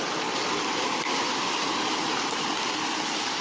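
Steady, even hiss of outdoor forest ambience, with one faint click about a second in.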